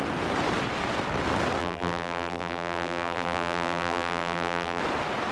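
Steady rushing wind noise on the microphone of a moving vehicle, mixed with road noise.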